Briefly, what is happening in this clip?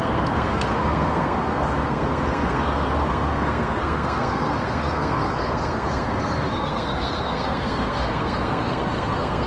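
Steady outdoor noise with the faint, repeating hoofbeats of polo ponies galloping on turf.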